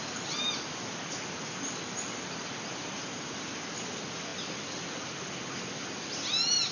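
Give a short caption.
Rainforest ambience.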